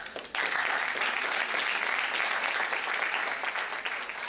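Audience applauding. It grows louder about half a second in and slowly thins out toward the end.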